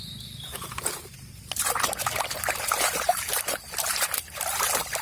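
Water sloshing and splashing in a plastic tub as a muddy plastic toy truck is scrubbed and swished by hand, faint at first and busier from about two seconds in.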